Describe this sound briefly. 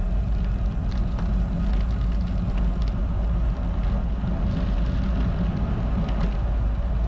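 Steady wind rumble on the camera microphone from riding a road bike at speed, with the tyres rolling on rough asphalt.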